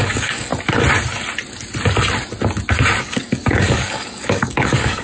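Raw chicken wings slick with olive oil and seasoning being squished and turned by a gloved hand in a plastic bowl. The sound is an irregular run of wet squelches with a few sharper clicks.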